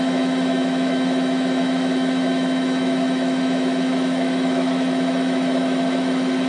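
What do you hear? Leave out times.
Hotpoint 1000 De Luxe WM23W Aquarius Ultima washing machine on its final spin at 1000 rpm: the motor and drum run at a steady speed, giving an even whine with a low hum beneath it that holds the same pitch throughout.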